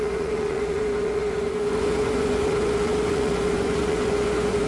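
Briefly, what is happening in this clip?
Wood lathe running at a steady speed of about 1,200 RPM, its motor giving a steady whine over a low hum, with no tool cutting the wood.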